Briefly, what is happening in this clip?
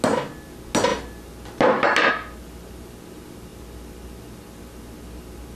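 Small hammer driving a nail into the sole of a safety work shoe resting on a wooden table.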